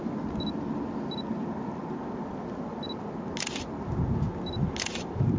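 Single-lens reflex camera shutter firing three times, about a second apart, in the second half, with faint short high beeps, one shortly before each shot, over a low background rumble.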